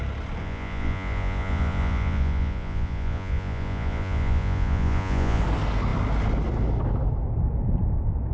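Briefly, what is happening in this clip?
Motor vehicles passing on a village road, engines running, with a steady low rumble of traffic.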